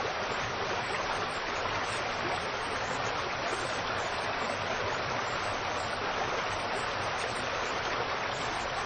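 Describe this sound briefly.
Waterfall: falling water rushing steadily as an even hiss, with little deep rumble.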